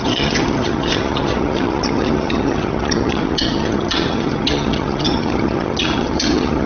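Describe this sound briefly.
Close-up eating sounds: biting and chewing corn on the cob and boiled shrimp, with many sharp clicks and crackles as the shrimp shells are peeled, over a steady background noise.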